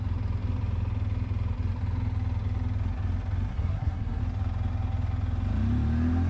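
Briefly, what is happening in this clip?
Polaris RZR side-by-side's engine heard from the cab.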